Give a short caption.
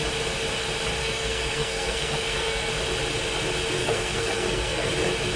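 Flsun Super Racer delta 3D printer running a fast print: its cooling fans whir steadily over the motors' hum, with a steady mid-pitched tone.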